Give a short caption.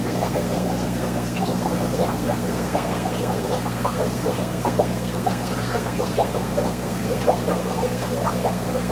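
A cat lapping wine, a continuous run of quick, small wet tongue flicks over a steady low hum.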